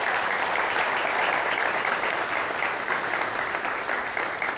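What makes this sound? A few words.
audience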